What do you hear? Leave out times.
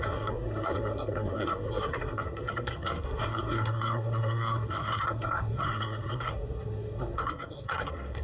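Race car engine idling steadily, heard from inside the cockpit, with frequent clicks and rattles from the cabin.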